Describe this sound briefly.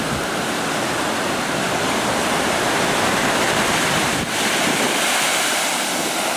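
Ocean surf breaking and washing up a sand beach, rising and easing in slow swells, with wind on the microphone.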